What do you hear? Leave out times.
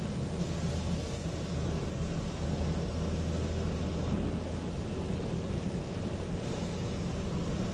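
Car cabin noise while driving on a wet road: a steady low engine drone with tyre and road hiss.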